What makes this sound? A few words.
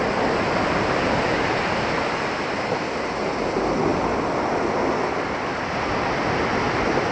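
sea waves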